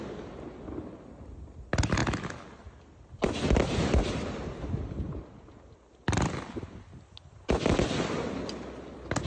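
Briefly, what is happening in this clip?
A 1.2-inch, 100-shot fireworks cake firing: short volleys of sharp launch reports and bursts.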